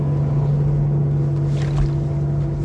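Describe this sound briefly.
Bow-mounted electric trolling motor on a bass boat humming steadily at a constant speed, under light wind and water noise.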